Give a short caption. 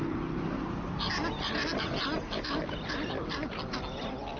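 A flock of Australian pelicans.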